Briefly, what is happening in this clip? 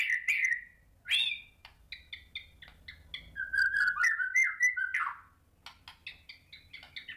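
White-rumped shama singing.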